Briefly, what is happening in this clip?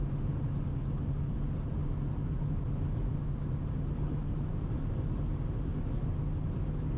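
Inside the cabin of a BMW X5 E70 3.0d straight-six diesel at high autobahn speed, pulling steadily from about 180 to 240 km/h: a steady low engine drone under wind and tyre noise.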